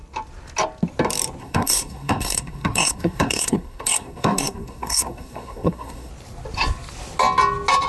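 Socket ratchet wrench clicking through a run of quick back-and-forth strokes, undoing the rear brake caliper's slide bolt while a ring spanner holds the nut on the other side. The strokes ease off after about five seconds, followed by a few scattered metal clicks.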